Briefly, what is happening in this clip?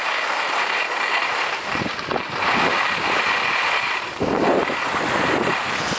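Skis scraping and hissing over hard-packed snow during a downhill run, the noise swelling and fading with the turns.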